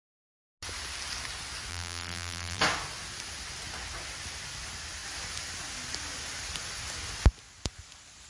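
Steady pattering hiss of volcanic ash and small lapilli stones falling onto the ground, like heavy rain, starting about a second in. Two sharp knocks come near the end, and after them the patter is quieter.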